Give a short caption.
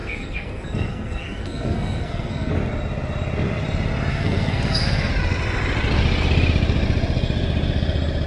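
Background ambience.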